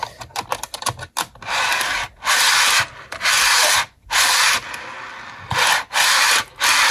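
Wheels of an HO scale model flat car rolling along sectional track as the car is pushed back and forth by hand. A few clicks as it is set on the rails, then about six short rolling runs of half a second or so each. The car rolls fairly freely.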